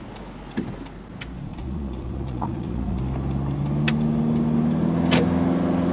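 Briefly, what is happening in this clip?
2022 Honda Civic Sport's 2.0-litre four-cylinder through a Function Werk dual exhaust, heard inside the cabin under hard acceleration in sport mode.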